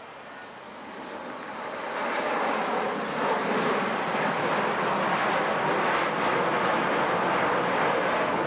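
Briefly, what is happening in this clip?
Boeing 727-200's three JT8D turbofan engines at takeoff power as the jet lifts off and climbs away.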